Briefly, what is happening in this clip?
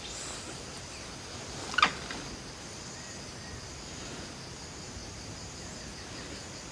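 Forest ambience: a steady high insect drone.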